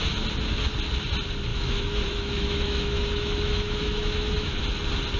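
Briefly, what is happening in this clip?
Suzuki GSX-R sportbike's inline-four engine running at cruising speed under heavy wind noise on the helmet-mounted camera's microphone.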